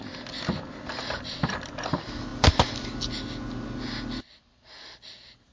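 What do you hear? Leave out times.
Edited film soundtrack.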